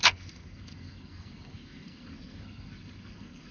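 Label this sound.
water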